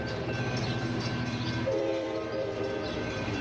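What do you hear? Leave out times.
Coaster commuter train departing, its locomotive horn sounding a chord in several long blasts over the low rumble of the moving train and its wheels on the rails.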